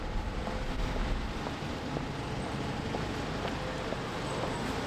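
Steady city street traffic noise: a constant low rumble and hiss of road vehicles.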